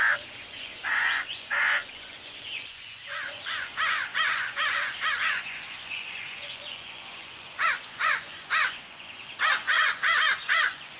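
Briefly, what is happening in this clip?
Crows cawing repeatedly, with other birds chirping.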